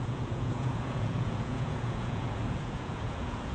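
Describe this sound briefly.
Steady city-street traffic noise.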